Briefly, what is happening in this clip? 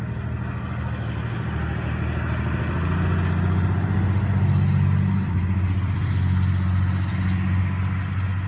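A road vehicle passing.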